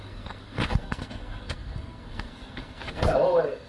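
Handling knocks and bumps as a hand-held camera is moved and set down, with a louder thump near the end followed by a moment of a man's voice.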